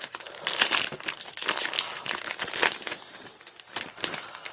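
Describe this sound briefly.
Foil wrapper of a Pokémon card booster pack crinkling as it is handled and pulled open to get the cards out.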